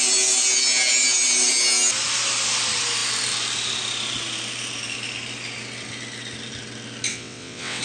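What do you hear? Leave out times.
Angle grinder spinning up and grinding a bevel onto the bottom edge of a steel snow blower scraper blade.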